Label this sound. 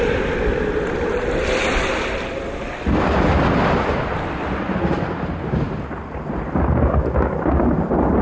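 water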